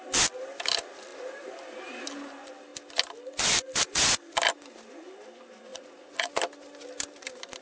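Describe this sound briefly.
Hole saw in a Hitachi cordless drill cutting into a small wooden blank in short bursts.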